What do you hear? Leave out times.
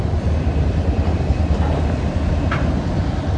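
Freight train's covered hopper cars rolling slowly past close by: a steady low rumble of wheels on rail.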